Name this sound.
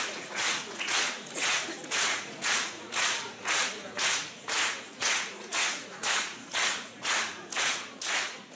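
audience clapping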